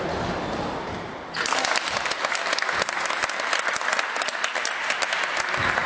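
Spectators applauding, the clapping breaking out suddenly about a second in and carrying on steadily over general crowd noise.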